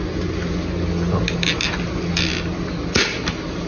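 Plastic snap mouse trap handled in the hands: a few light plastic clicks and rattles, then one sharp plastic snap a little after three seconds in.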